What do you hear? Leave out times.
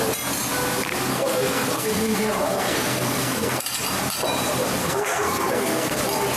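Okonomiyaki and noodles sizzling steadily on a steel teppan griddle.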